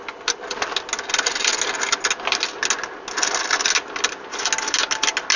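Plastic air filter cover on a Briggs & Stratton mower engine being fitted over a new filter and screwed down with a screwdriver: a quick run of light plastic clicks and rattles, the sharpest click about five seconds in.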